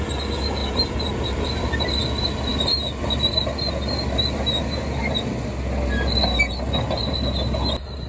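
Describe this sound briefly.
Caterpillar D3K2 crawler dozer working under load: its diesel engine runs steadily while the steel tracks squeal and clank as it pushes earth and rock with the blade.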